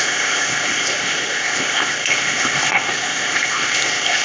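Tarot cards being shuffled by hand against a steady faint hiss. A few light card clicks come a little past halfway, with one sharp snap of the cards the loudest.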